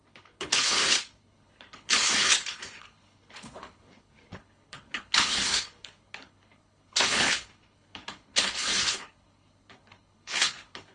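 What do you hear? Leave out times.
Cordless drill-driver running in about a dozen short, irregular bursts as it backs screws out of a flat-screen TV's sheet-metal chassis, with the clatter of handled parts between the bursts.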